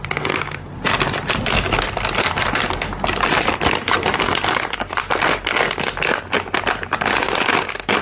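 Plastic packaging bag crinkling and crackling as it is handled and opened, in dense, irregular crackles.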